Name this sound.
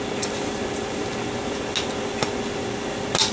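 laptop heatsink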